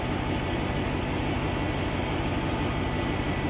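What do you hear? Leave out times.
Steady drone of running ship's engine-room machinery and ventilation, with a few faint steady tones in it and no distinct tool strikes.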